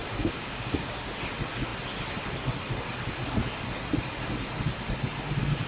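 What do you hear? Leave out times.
Steady hiss and low hum of an open microphone, with a computer mouse clicking now and then.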